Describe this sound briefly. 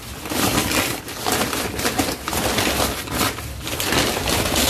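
Newspaper wrapping rustling and crinkling as hands pull it off a bare-root orchid.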